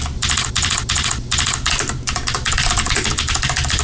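Typing on a computer keyboard: a quick run of keystrokes with a short break about one and a half seconds in.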